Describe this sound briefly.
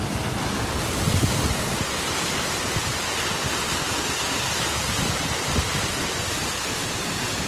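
Steady rushing roar of a waterfall plunging off a sea cliff into the sea.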